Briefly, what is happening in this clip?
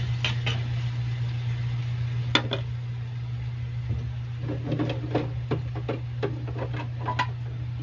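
Chopped garlic sizzling in hot oil in a steel wok, with a metal spoon scraping and clicking against the pan as the garlic is stirred. The clicks come in irregular runs over a low steady hum.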